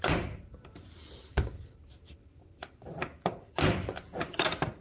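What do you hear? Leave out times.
Aftermarket hood hold-down latch on a Jeep Wrangler JK being worked by hand: a series of sharp clacks and thunks as the latch is flipped open and snapped shut.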